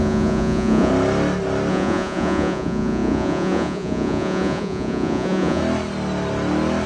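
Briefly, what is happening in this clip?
Dodge Ram pickup's engine held at high revs in a burnout.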